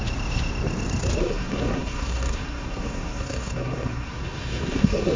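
Night insects, crickets or katydids, calling: a steady high trill with louder high buzzing bursts about once a second. A short rough rustling or snuffling sound comes near the end.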